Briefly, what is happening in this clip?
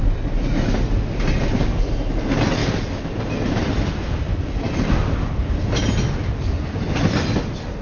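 Double-stack intermodal container cars rolling past close by: a steady rumble with frequent sharp clacks of the wheels over the rail joints.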